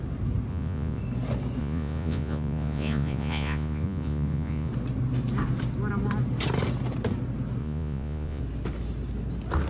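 A cardboard box of frozen breakfast sandwiches is slid and pulled off a freezer's wire shelf, with a sharp bump about six and a half seconds in. Under it are a steady low hum and faint voices.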